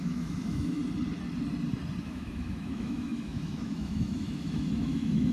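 Steady low rumble of the approaching steam locomotive 6990 Witherslack Hall, a GWR Modified Hall class 4-6-0, heard from a distance.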